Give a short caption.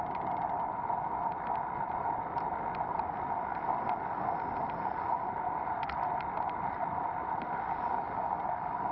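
Steady muffled wind and road noise from a bicycle-mounted action camera while riding, with faint scattered ticks.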